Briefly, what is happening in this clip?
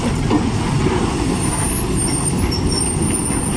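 Heavy trucks and a bus running at low speed as they take a sharp hairpin bend, a steady mix of diesel engine rumble and road noise.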